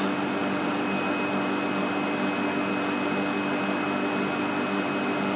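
Steady machine hum with an even hiss and a thin high whine, unchanging throughout.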